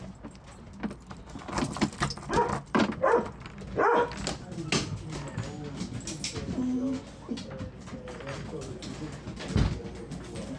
feeding the dogs while listening yet another pledge for your money from
evolutionary radio KPFA from Berkeley